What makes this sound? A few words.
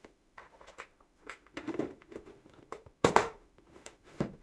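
salad spinner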